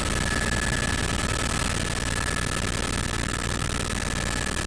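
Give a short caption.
Helicopter in flight heard from inside the cabin: a steady deep rumble of rotor and engine with a steady high whine on top.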